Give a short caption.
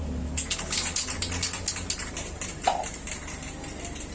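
Aerosol spray-paint can being shaken, its mixing ball rattling in quick runs of clicks.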